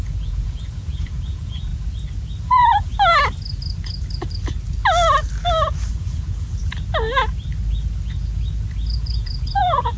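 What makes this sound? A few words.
monkey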